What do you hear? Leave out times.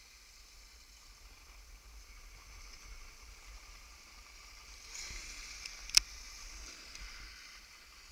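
Skis hissing and scraping as they glide over the snow, the hiss swelling at times.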